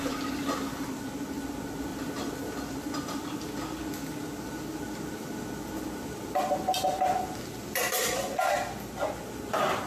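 Tin can clanking and scraping against a wire-mesh strainer as green beans are scraped out of the can with a spatula. A run of sharp metal clatters with short ringing starts past the middle, over a steady low hum.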